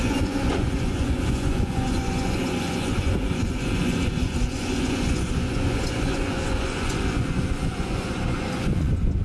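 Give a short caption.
Caterpillar 320D hydraulic excavator's diesel engine running steadily under load as the machine swings and digs, with a faint hydraulic whine coming and going.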